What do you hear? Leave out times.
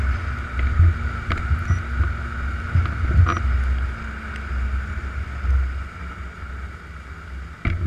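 Snowmobile engine running steadily, heard from on board.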